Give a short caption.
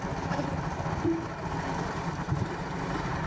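JCB backhoe loader's diesel engine idling steadily, with a few sharp knocks as wooden logs are dropped into its steel front bucket.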